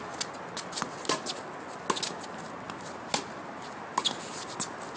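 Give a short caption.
Tennis balls struck by rackets and bouncing on a hard court.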